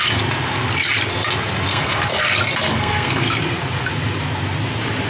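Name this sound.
pouring lentils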